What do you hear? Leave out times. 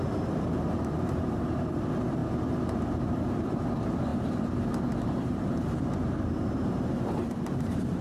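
Bus engine and road noise heard from inside the passenger cabin while driving.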